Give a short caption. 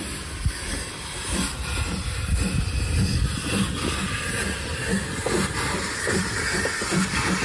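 Small steam tram locomotive pulling away, hissing steam with an even chuffing beat.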